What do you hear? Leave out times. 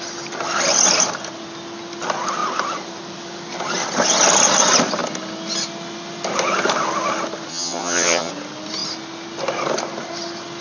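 Electric drive motor and gears of a 1:10-scale Axial RC Hummer crawler whining at a steady pitch that sags briefly several times as the throttle is eased, with repeated short rasping bursts as the tyres scrabble in the mud.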